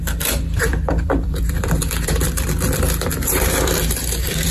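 Notched spreader scooping and combing thinset mortar onto a bare wall: soft scraping with a few small clicks in the first second or so, then a longer scrape near the end.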